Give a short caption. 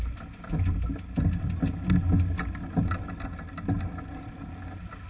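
Sailing yacht under way under sail: water rushing and splashing along the hull, with wind buffeting the microphone in irregular gusts.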